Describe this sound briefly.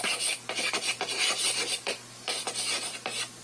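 Chalk writing on a blackboard.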